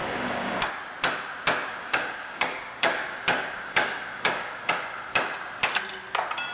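Brass-headed hammer striking a punch down through an OMC Cobra bearing carrier held in a vise: a steady series of sharp metallic blows, about two a second, starting about half a second in. The blows drive the seal and the bearing out of the carrier together.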